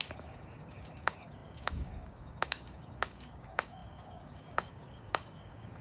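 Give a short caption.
Sulphur-crested cockatoo cracking and husking seed with its beak.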